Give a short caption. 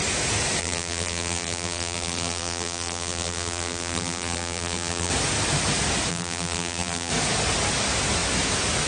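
Steady rushing of a waterfall, an even, unbroken hiss of falling water.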